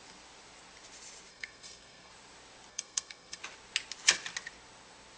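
Small metal LED flashlights being handled and switched off: a run of small sharp clicks and taps, with one louder knock about halfway through.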